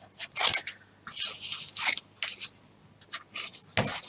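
Scissors snipping through wool batts wound on cardboard, cutting a pom-pom tail open along its side: several separate snips with short gaps between.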